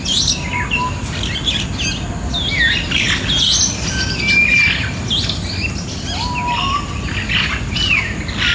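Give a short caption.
Many birds chirping and whistling together: short overlapping calls and quick whistles that sweep up or down, with no pause.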